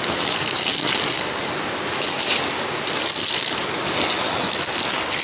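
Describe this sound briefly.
Water poured onto the hot ashes and coals of a smouldering campfire, hissing and sizzling as steam billows up, in repeated surges.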